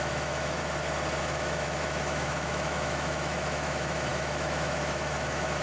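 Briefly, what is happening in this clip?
Kubota combine harvester running steadily, a loud, even drone with a steady whine over it, while its grain-unloading auger is swung out over a tractor trolley.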